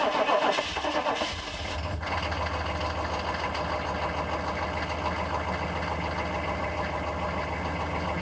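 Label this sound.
truck engine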